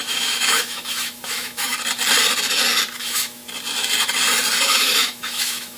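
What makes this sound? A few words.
knife on paper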